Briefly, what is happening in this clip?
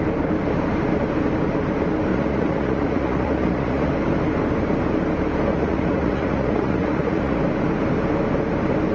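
Gillig Phantom 40-foot transit bus's Cummins ISL straight-six diesel idling steadily.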